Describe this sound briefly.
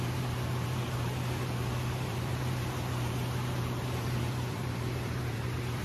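Mercury outboard motor running at speed, a steady low hum over wind and rushing wake water.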